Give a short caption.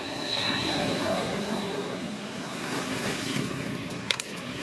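Motor vehicle engine running steadily in the background, its pitch shifting a little in steps.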